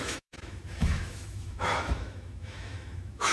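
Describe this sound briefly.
A man breathing hard and sighing, as if catching his breath: four short, loud exhales over a faint low room hum.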